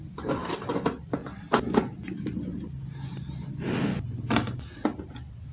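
A Phillips screwdriver backing screws out of a Bluetooth speaker's plastic control panel: irregular small clicks and knocks, with a longer scrape about four seconds in.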